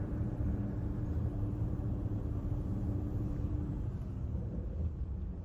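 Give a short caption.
Daewoo FX116 bus engine running under way, heard from inside the cabin: a steady drone over road rumble.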